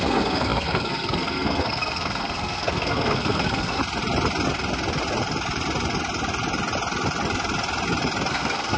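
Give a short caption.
Farm tractor's diesel engine running while its hydraulic arm lifts a heavy bundle of irrigation pipes onto a trailer.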